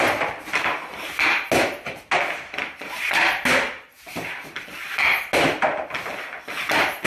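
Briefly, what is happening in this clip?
Ice hockey pucks being shot one after another at lit targets on a net.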